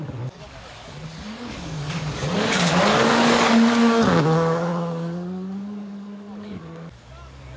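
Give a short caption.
Rally cars passing one after another at speed on a gravel stage, about five loud passes, each engine revving hard with its pitch rising and dropping through gear changes as the car approaches and goes by.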